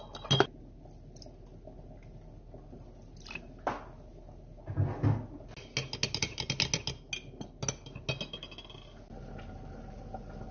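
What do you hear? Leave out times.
A metal spoon clinking against a ceramic mug as a sauce is mixed.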